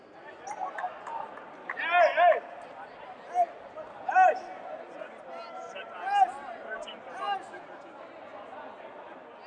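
Indoor gym with a hum of background voices, broken by about four short, sharp, high-pitched squeaks or calls whose pitch rises and falls. The loudest is a quick run of them about two seconds in, with single ones spread through the rest.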